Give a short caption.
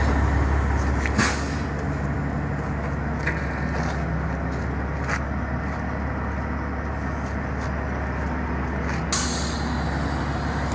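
Idling diesel dump truck giving a steady low hum, while air-line gladhand couplers, hoses and chains clink and clank as they are handled.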